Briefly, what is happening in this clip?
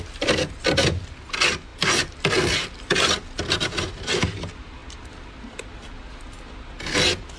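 Metal spoon scraping thick frost off a freezer's walls and floor, in runs of quick rasping strokes with short pauses between them.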